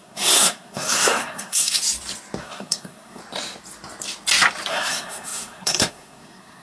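A craft knife drawn through printed paper along a metal ruler on a cutting mat, with paper rustling as cut strips are moved and a few sharp clicks as the metal ruler is set back down.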